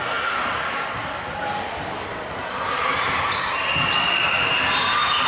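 A ball bouncing on a hard indoor court floor, with short high shoe squeaks, mostly in the second half, over a murmur of voices echoing in the hall.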